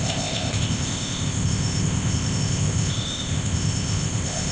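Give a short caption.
Insects chirping steadily in a chorus.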